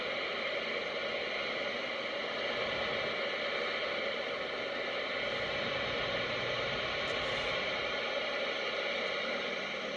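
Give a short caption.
Steady road noise and hiss inside a moving vehicle's cabin at highway speed, with a low rumble that comes and goes.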